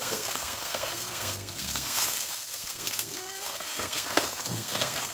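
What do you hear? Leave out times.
Pigs grunting in short, low, repeated grunts, with a few higher-pitched calls among them.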